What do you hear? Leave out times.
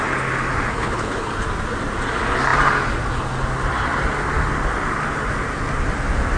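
A Ford hatchback's engine working through an autocross course, its note rising and falling as the car accelerates and slows between the cones and fading as it moves away.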